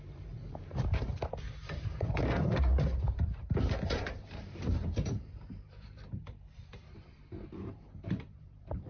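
Handling noise: irregular knocks, taps and rustles as a hand touches and moves along a plastic-cased electric convector heater, busiest from about one and a half to four and a half seconds in, then quieter.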